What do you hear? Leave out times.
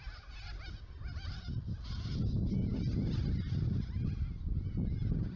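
A flock of parrots screeching and chattering as they settle to roost at dusk.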